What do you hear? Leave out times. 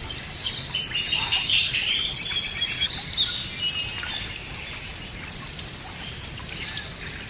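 Small pet birds chirping and trilling in quick, high calls, again and again, over a steady low hum.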